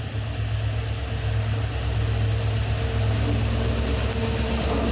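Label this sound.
diesel locomotive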